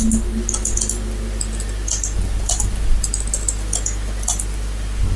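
Computer keyboard keys clicking as a short sentence is typed, in irregular runs of keystrokes.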